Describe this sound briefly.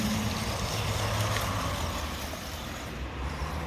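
WLToys 12427/12428 RC buggy driving over leaves, grass and paving: its brushed electric motor whirring and changing pitch under steady rushing noise.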